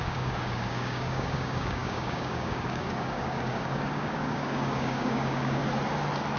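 An engine running steadily at low speed, a constant low hum over background noise, with a second, higher tone joining about halfway through for a couple of seconds.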